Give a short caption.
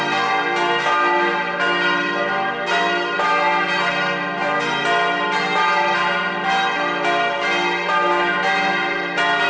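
Four bronze church bells tuned d', f', g' and b', cast in 1950 by Junker of Brilon, ringing together in full peal, heard from inside the bell tower: a continuous stream of overlapping strikes over a long-sustained ringing hum.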